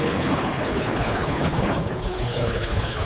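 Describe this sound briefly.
Polini 70 cc air-cooled minimotard engine running hard under acceleration.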